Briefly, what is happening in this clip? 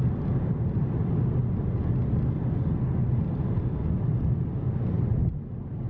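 Road and engine noise heard inside a car's cabin at highway speed.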